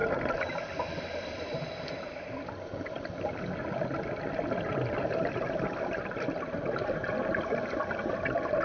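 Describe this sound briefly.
Scuba diver breathing through a regulator, heard underwater through a camera housing: a high hiss on each inhale, several times, between longer stretches of bubbling exhaust.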